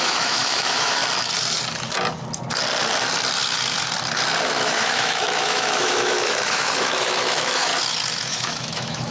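Electric fillet knife buzzing as its blades cut through crappie fillets. It stops briefly about one and a half seconds in, then runs again.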